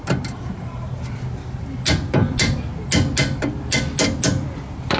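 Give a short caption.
Small hammer striking an open-end wrench on a front brake caliper bolt to break the bolt loose.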